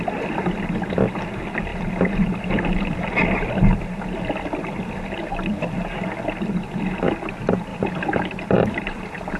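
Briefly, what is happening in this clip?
Wooden paddles of a 24-foot war canoe dipping and pulling through the water in quick repeated strokes, each a short splash, over a steady low rush of water along the hull.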